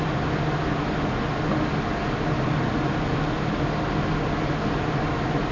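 Steady background hiss with a low, even hum: room noise, with no distinct events.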